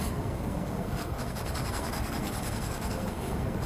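Pencil drawing on paper: several faint, short scratching strokes with pauses between them.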